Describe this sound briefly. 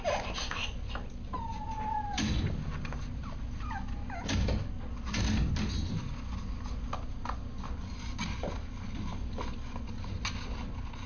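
Cavalier King Charles spaniel puppies at play: scattered light knocks, clatters and scuffles of paws and toys.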